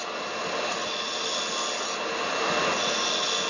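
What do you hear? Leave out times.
Sanding.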